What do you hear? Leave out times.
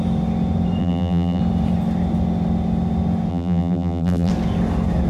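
Interior of a Kawasaki C151 metro car: a steady electrical hum and low rumble from the train's equipment.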